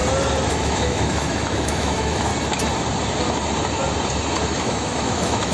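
Matheran Hill Railway narrow-gauge train's coaches rolling past at close range: a steady rumble of wheels on the rails with scattered clicks.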